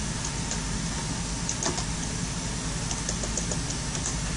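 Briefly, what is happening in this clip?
Typing on a computer keyboard: scattered, uneven keystroke clicks over a steady low hum.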